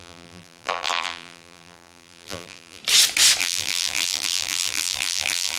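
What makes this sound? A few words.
massage rubbing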